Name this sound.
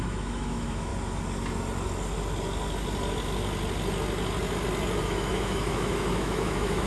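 tractor engine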